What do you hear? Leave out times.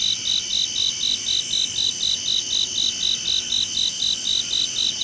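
Night insect chorus: crickets chirping in a fast, even rhythm over a steady high trill.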